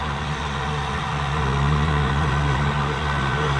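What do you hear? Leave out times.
Farm tractor engine running steadily.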